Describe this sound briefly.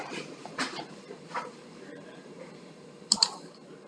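Scattered computer mouse clicks.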